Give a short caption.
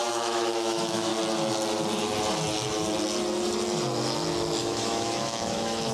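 Propeller engines of several large radio-controlled scale warbird models, mostly Douglas Skyraider A-1s, flying together in formation: overlapping engine drones whose pitch drifts up and down as the planes pass.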